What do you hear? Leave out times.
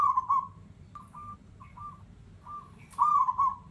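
Zebra doves (local Javanese perkutut) cooing.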